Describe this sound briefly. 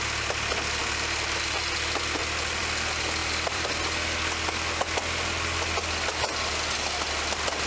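Minimum-gauge diesel locomotive engine running steadily while the train is under way.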